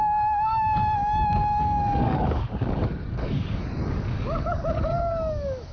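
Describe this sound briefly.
Wind rushing hard over the microphone of a body-worn camera during a jump from a bridge.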